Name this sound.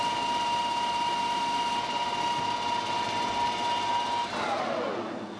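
lathe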